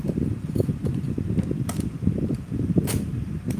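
Sharp metallic clicks, two clear ones about a second apart near the middle, as a small transformer's steel core and mounting bracket are handled and a screwdriver is put to its screws. A steady low fan rumble runs underneath.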